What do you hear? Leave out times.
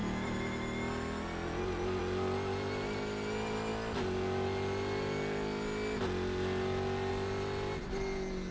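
Pratt & Miller Cadillac CTS-V-R race car engine heard from inside the cockpit, accelerating hard at full throttle from about 70 to 120 mph.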